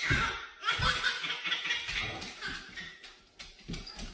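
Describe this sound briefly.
Hearty laughter in repeated bursts.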